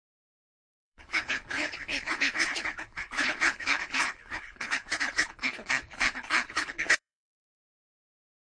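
Ducks quacking in a rapid run of quacks, several a second, starting about a second in and stopping near the end.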